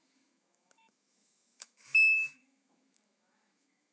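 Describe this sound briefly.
Nokia 2600 keypad beeps as its buttons are pressed to scroll a menu.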